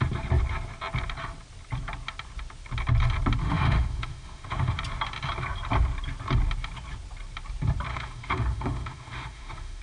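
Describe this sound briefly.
A Kitfox light airplane flipping over onto a gravel bar.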